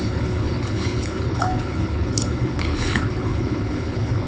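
Steady low rumble of a space heater running, with a few faint eating and drinking noises over it, including a sip from a soda can.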